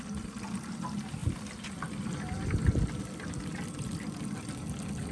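Hot oil in an electric deep fryer sizzling and crackling with fried food, a steady hiss full of fine pops, over a steady low rumble.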